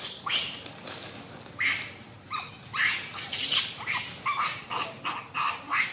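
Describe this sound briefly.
Macaques screaming during a fight.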